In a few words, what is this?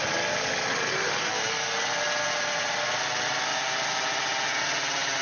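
motorcycle engine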